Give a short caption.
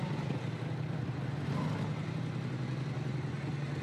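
Motorcycle engine running steadily as the bike rides up and pulls in.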